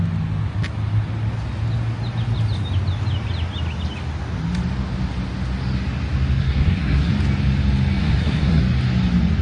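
A low, steady engine drone from a motor vehicle, its pitch shifting about halfway through, with a short run of high chirps in the first half.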